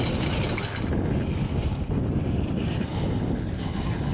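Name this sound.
wind noise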